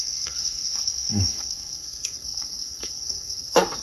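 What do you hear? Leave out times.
Steady, high-pitched chorus of insects, with a few sharp clicks scattered through it.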